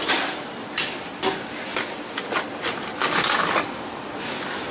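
Sharp plastic clicks and knocks from the cover and cartridge door of an HP LaserJet P1102 laser printer being opened and handled. The loudest click comes about a second in, then scattered clicks, then a quick rattling cluster about three seconds in.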